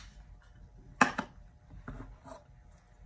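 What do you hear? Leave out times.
A thin pin scratching and scraping pressed powder blush out of a compact, the powder crumbling into a glass bowl.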